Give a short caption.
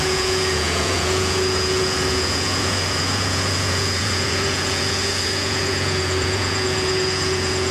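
Mitsubishi Canter light dump truck's diesel engine pulling under load as it comes up the road and passes.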